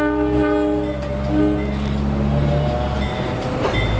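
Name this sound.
train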